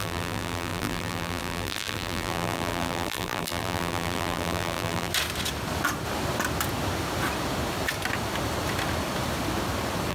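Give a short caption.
Bamboo poles knocking and cracking as they are split and handled.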